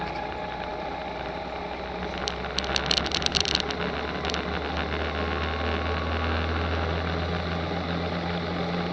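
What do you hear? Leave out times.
Kart engine running steadily at speed, heard close up from a camera mounted on the kart.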